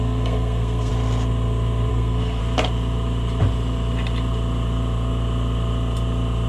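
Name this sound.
hum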